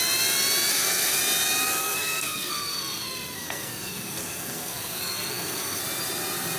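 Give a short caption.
Kingtech K-180 model jet turbine in its cool-down after shutdown.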